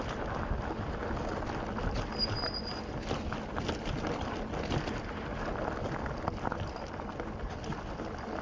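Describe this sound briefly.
Loaded touring bicycle rolling over a loose, rocky gravel track: a steady crunch of tyres on stones with many small clicks and rattles from the bike.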